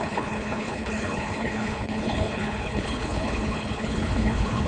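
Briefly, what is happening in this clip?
Train of empty bogie coal hopper wagons hauled by a GB Railfreight Class 66 diesel, the wagons rolling past with a steady rumble of wheels on rail and a steady squealing tone.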